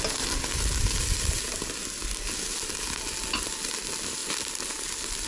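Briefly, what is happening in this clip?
Food frying over an open fire.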